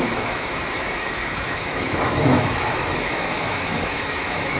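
Model steam locomotive with a tender-mounted motor running around the track, a steady noisy whirr with its wheels on the rails. The noise is typical of a budget, older model.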